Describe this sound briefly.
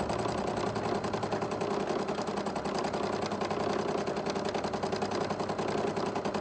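Domestic sewing machine running continuously, its needle stitching fast and evenly as the fabric is guided by hand in free-motion stitching.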